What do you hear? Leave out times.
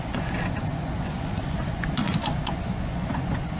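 Light clicks and taps of a brake hose and its fittings being handled and fitted at the wheel arch.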